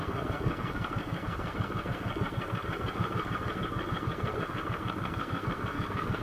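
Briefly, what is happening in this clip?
Small outrigger boat engine idling steadily, a fast even chugging.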